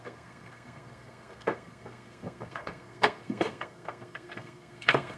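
Slow, uneven footsteps with small knocks and clicks, the sharpest about a third of the way in and again about a second before the end.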